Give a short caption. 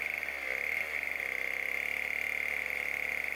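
Two-stroke petrol chainsaw running steadily while ripping lengthwise through a palm log.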